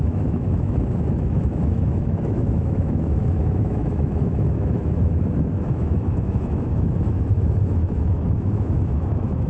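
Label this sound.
motorcycle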